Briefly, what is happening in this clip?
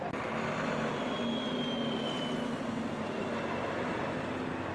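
Heavy diesel tractor units passing close by in traffic over steady road noise.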